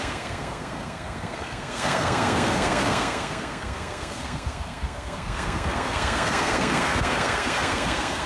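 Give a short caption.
Sea surf breaking and washing up a sandy beach.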